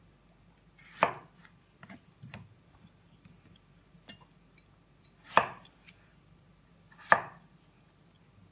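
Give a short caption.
Chef's knife cutting peeled potatoes into small cubes on a wooden cutting board.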